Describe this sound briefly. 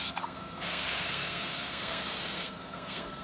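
Compressed-air spray gun spraying paint onto oil filter canisters.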